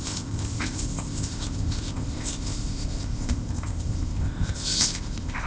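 Hobby knife blade scratching and dragging through printer paper on a cutting mat, in short irregular strokes with a louder rasping stroke near the end. The blade is dull, so it tears the paper rather than slicing it cleanly.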